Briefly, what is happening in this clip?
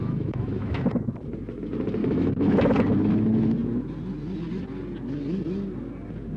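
Several two-stroke motocross bikes running and revving, their engine notes rising and falling.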